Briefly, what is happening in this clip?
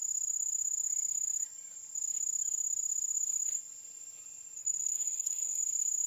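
Insects shrilling.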